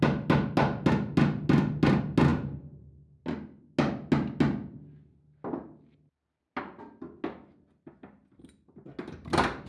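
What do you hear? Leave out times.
Pneumatic air hammer pounding the relief-cut ridges of a steel pickup bed floor flat around a gas filler-cap opening.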